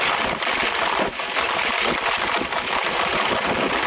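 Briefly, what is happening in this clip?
Downhill bike rolling fast over a rough dirt trail, heard from a camera mounted on the bike: a continuous dense rattle and clatter of the bike and its gear shaking over the bumps, with tyre noise on the gravel.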